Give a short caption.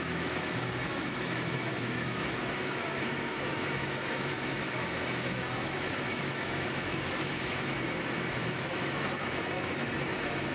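Gildemeister CTX500 Alpha CNC lathe running steadily while machining a small metal part under coolant: a constant machine hiss with a few steady whine tones and a low hum.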